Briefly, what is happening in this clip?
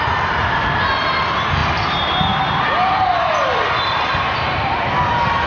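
Volleyball gym during a match: a steady din of many voices, with repeated dull thuds of balls bouncing and being hit on the court.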